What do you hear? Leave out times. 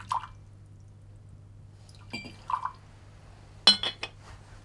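Cut-glass crystal decanter and tumblers clinking as whisky is poured, with a short splash of liquid.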